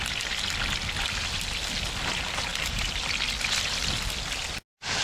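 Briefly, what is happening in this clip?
Fries deep-frying in a saucepan of very hot oil and fish fillets frying in a skillet, bubbling and sizzling steadily, with wind rumbling on the microphone.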